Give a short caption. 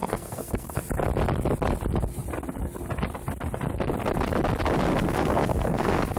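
Speedboat running at speed, its Mercury outboard motor heard under heavy wind buffeting on the microphone and rushing water.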